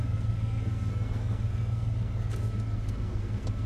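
Car running, heard from inside the cabin: a steady low drone of engine and road noise, with a few faint ticks in the second half.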